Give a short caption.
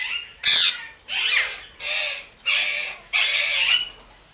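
Caged Alexandrine and ring-necked parakeets giving harsh, rapidly repeated squawks in quick runs with short gaps.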